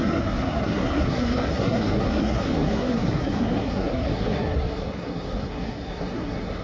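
Wind buffeting the phone's microphone in a steady, unsteady low rumble, over a seaside wash of surf; it eases slightly about four and a half seconds in.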